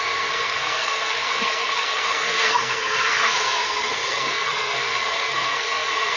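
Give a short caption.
Chicken pieces sizzling in hot oil in a pressure cooker as they are scooped out with a slotted spoon, with a steady whirring hum underneath.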